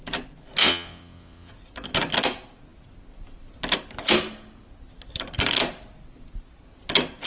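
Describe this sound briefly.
A key turning in a door's lock, the bolt clicking over in a sharp metal click.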